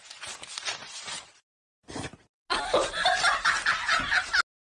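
Soft, quick flicks of paper banknotes being counted, then, after a short pause, a burst of loud laughter in rapid rhythmic pulses lasting about two seconds.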